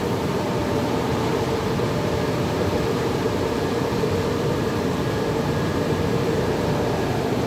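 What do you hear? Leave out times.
MacNeil tunnel car wash equipment running: a steady hiss of water spray and machinery.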